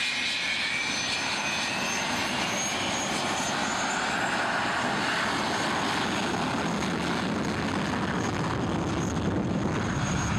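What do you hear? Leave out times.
English Electric Lightning's twin Rolls-Royce Avon turbojets running as the jet taxis: a loud, high whine that drifts up and down in pitch over a wide rushing hiss.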